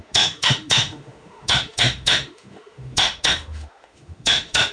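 Hammer blows in woodworking, sharp strikes in four quick groups of two or three, each group about a third of a second between blows.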